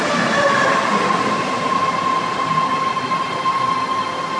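BART train pulling into the station and slowing to a stop, its wheels and running gear rumbling with a steady high whine over the top. The noise eases slightly toward the end.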